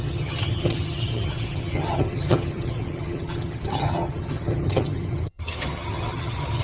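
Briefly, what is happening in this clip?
Hand squishing and kneading a thick black gram (urad dal) vada batter with onions in a bowl, wet squelches with a few sharper slaps.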